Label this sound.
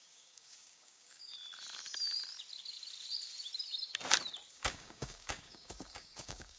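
outdoor ambience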